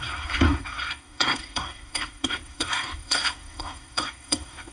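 A small metal spoon stirring and scraping a dry mix of sugar and grated lemon zest on a ceramic plate, tapping the plate about three times a second with short clinks.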